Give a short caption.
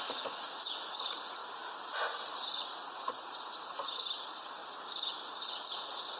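Many small songbirds chirping continuously: a dense run of short, high-pitched chirps over a steady background rush.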